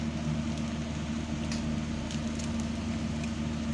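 A steady mechanical hum with a few faint scrapes from a hand-held grater as cheese is grated over the frying pan.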